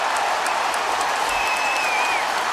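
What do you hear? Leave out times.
Baseball stadium crowd after a go-ahead home run by the visiting team: a steady din of many voices with some applause, and a few short high tones over it.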